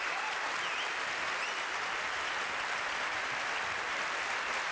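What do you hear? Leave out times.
Large audience applauding steadily, a dense and even sound of many hands clapping.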